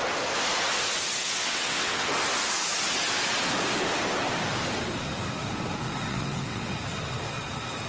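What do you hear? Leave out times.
F-35C fighter's F135 jet engine running at high power on a carrier deck, a loud steady rush of jet noise.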